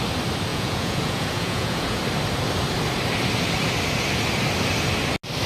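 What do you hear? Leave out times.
Floodwater of a swollen river rushing and churning fast in a steady, loud rush.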